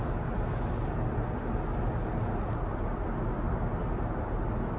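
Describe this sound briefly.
Steady airliner cabin noise in flight, a dull even rush of air and engines.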